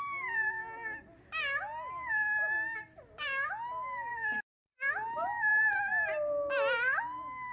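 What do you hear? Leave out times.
A young grey pup howling over and over.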